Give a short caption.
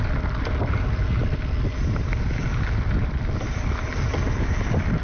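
Wind buffeting the microphone on a moving mountain bike, with tyres rolling over a gravel trail and scattered small clicks and rattles from the bike.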